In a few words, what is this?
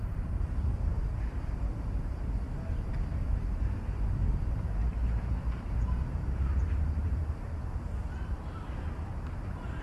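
wind noise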